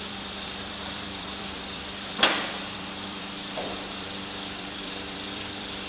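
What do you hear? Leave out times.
Steady mechanical hum of foundry machinery, running on without change.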